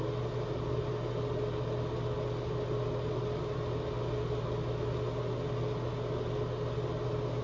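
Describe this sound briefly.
Steady machine hum holding one pitch.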